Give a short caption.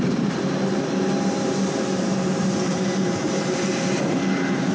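Electric suburban train pulling into the platform: a low motor whine falling slightly in pitch over many rapid wheel clicks.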